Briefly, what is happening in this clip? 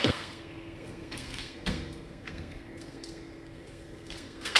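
Hands against a glass shop window: soft rustling swells and a few light taps and knocks on the pane, over a faint steady hum.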